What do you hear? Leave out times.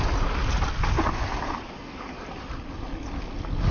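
Wind buffeting a helmet or body-mounted action camera's microphone while a mountain bike rolls down a dirt bike-park trail, its tyres rumbling over the ground.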